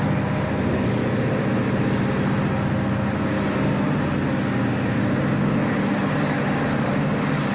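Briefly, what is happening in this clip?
Several Denver & Rio Grande Western diesel-electric locomotives running as a freight train approaches and passes close by, their engines making a steady low hum.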